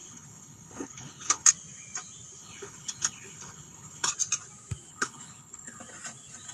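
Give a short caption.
Small red shallots (pearl onions) dropped by hand into a wide metal pan of grated coconut, with irregular light clicks and taps as they land, over a faint steady hiss.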